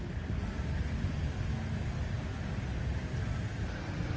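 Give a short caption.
Busy street traffic: motor scooters and cars running and passing, with indistinct voices.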